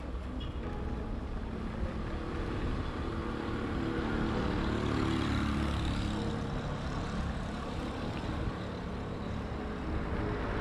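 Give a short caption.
Road traffic noise with low wind rumble on the microphone while cycling along a highway.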